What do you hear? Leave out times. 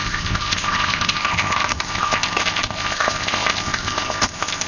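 Egg frying in hot oil in a cast-iron skillet over a campfire.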